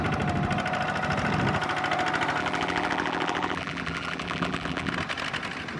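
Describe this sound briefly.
Single-cylinder diesel engine of a two-wheel walking tractor (power tiller) running under load, a fast steady chugging, as it hauls a trailer through mud. Its note shifts a few times.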